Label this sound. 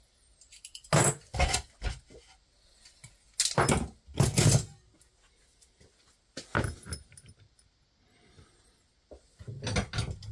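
saw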